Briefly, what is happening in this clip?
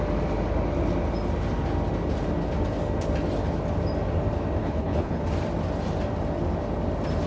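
Scania DC9 9-litre six-cylinder diesel and ZF five-speed automatic of a Scania K94UB bus running under way, heard from on board as a steady drone.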